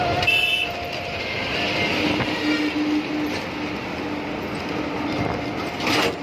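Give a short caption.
Truck driving on a highway, heard from inside the cab: steady engine and road noise.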